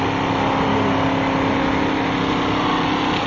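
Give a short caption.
Richpeace computerised single-needle quilting machine running, its needle head stitching through a quilt as it travels on the gantry.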